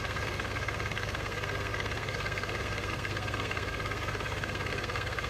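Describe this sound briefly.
Steady electrical hum and hiss that never changes: noise laid down in transferring a silent Standard 8 home movie, not sound from the cars on screen.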